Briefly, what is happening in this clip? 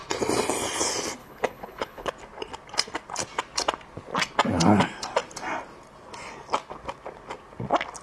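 Close-miked eating of spicy skewered enoki mushrooms.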